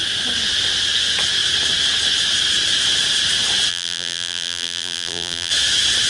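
Steady, high-pitched drone of an insect chorus, holding one even level throughout.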